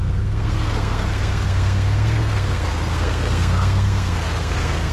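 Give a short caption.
Nissan Patrol Y62's V8 engine running at low speed, its revs rising and falling a little, as the four-wheel drive drives through a muddy water crossing, with water splashing and hissing around the front wheel.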